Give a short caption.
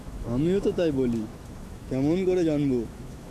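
Steady rain.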